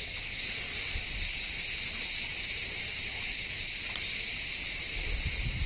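Chorus of cicadas: a steady high-pitched drone that gently pulses in strength.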